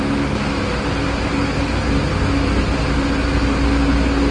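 Steady machine hum, a low drone with a few constant tones over an even hiss, running unchanged throughout.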